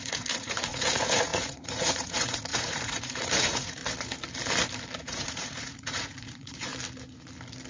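Clear plastic packaging bag crinkling and rustling as it is handled and opened, in irregular crackles that thin out near the end.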